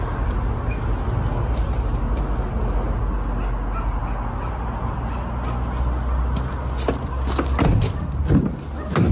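Doors of a Ford Ranger Wildtrak pickup: a loud door thud about seven seconds in, then a softer knock and a second thud a second and a half later, over a steady low rumble.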